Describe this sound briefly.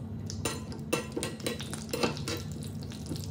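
Cashew nuts dropped into a small iron kadai of ghee, quietly clicking and clattering against the pan.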